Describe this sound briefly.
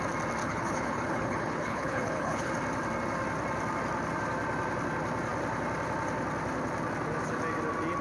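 Tractor engine running at a steady speed as the tractor drives, holding an even, unchanging pitch.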